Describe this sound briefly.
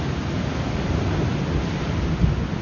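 Sea surf washing against a rocky shore, with wind buffeting the microphone.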